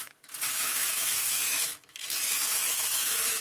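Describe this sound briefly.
Brother KH260 knitting machine carriage pushed back and forth along the metal needle bed, knitting punch-card jacquard rows.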